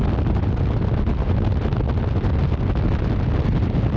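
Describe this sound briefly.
Skydiving freefall wind blasting across the camera's microphone: a loud, steady rushing buffet, heaviest in the low end.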